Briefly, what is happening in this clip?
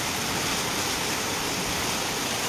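Torrent of muddy floodwater rushing down a street, a loud, steady rush of water without let-up.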